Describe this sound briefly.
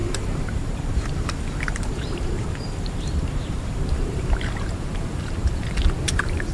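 Hands sloshing and splashing through shallow muddy water in a mud pit, with soft, irregular small splashes.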